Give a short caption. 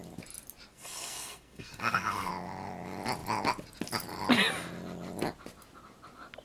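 Dog growling during a play fight with a cat, a low steady growl in stretches, with a few short sharp cries over it.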